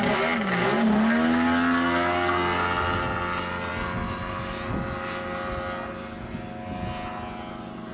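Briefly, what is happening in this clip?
Desert Aircraft DA-170 two-stroke petrol engine of a 40% scale Yak 55 radio-controlled aerobatic plane, running loud with its pitch swinging up and down again and again as the plane flies aerobatics.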